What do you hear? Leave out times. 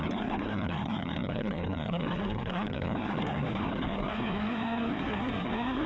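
A dirt modified race car's V8 engine at racing load, heard from on board and very loud. Its pitch drops and climbs again and again as the throttle is lifted for the turns and reopened onto the straights.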